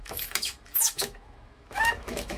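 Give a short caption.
Pliers clicking and cracking on a power-supply circuit board as glued-down electrolytic capacitors are wrenched and broken off it: a run of sharp clicks and snaps in several clusters, with short pauses between them.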